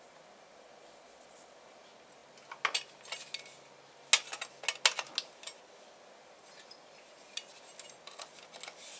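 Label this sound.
printed part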